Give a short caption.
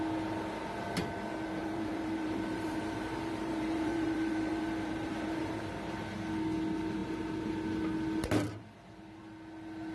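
Steady machine hum with a strong low tone and fainter higher tones, from running cold-room refrigeration equipment.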